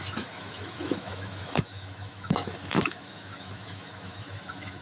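Kitchenware clinking: a few sharp clinks of metal kitchen shears against a stainless steel bowl and a ceramic plate. The loudest three come close together in the middle.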